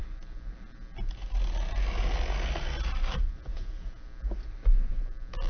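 Cardboard box being opened by hand: a rasping scrape of cardboard lasting about two seconds, then a couple of soft knocks near the end.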